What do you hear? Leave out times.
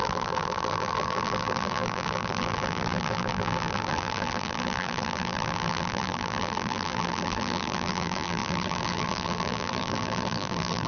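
The diesel engine of a 1930s steam-outline diesel-hydraulic narrow-gauge locomotive running as the locomotive moves away, steadily fading.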